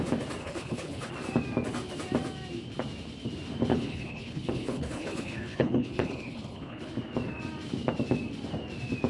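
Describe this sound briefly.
Many fireworks and firecrackers going off across a neighbourhood: a rapid, uneven series of sharp bangs and crackles, with a couple of rising whistles.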